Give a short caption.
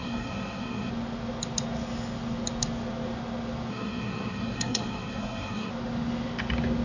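Clicks of a computer mouse and keyboard.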